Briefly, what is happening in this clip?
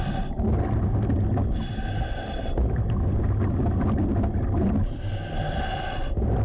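Underwater sound of a scuba diver in a strong river current: a loud, low rushing rumble of the current buffeting the camera.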